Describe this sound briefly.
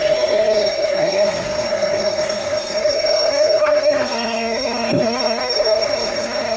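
Canister vacuum cleaner running steadily, with a steady whine over its rushing air.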